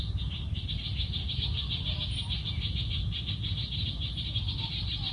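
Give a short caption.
Forest ambience: a steady, high-pitched insect chorus, with a few short, very high bird chirps over a low rumble.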